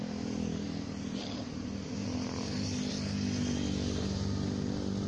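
Road traffic passing on a highway, with motorcycle and car engines going by; it gets louder in the second half.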